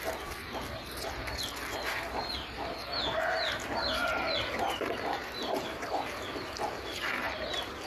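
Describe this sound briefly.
Dogs eating together from a shallow plastic dish: faint chewing, lapping and clicks of teeth and muzzles against the dish.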